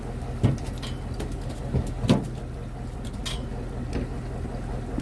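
Fishing boat's engine running with a steady low hum, broken by a few short knocks and clicks.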